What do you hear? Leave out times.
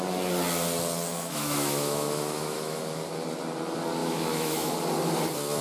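Several 150cc four-stroke underbone racing motorcycles revving hard as they pass at racing speed, their engine pitch rising and falling again and again through the gears.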